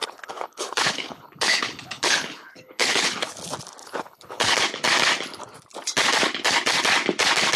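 Semi-automatic pistol-caliber carbine fired in fast strings of shots, with short breaks between strings.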